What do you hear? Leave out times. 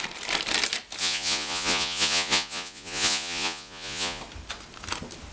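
Clear cellophane sleeve crinkling as a paper cross-stitch chart is slid out of it.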